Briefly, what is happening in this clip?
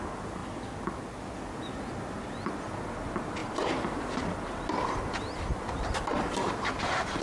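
Tennis rally.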